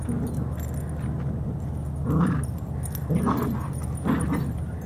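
Dog vocalizing in play while tugging on a rope toy, three short calls about two, three and a half and four and a quarter seconds in.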